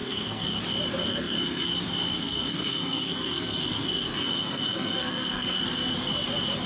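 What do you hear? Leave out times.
Night insects, crickets, chirping in a steady chorus of rapid, even pulses.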